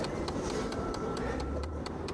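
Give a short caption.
Inside a moving car's cabin.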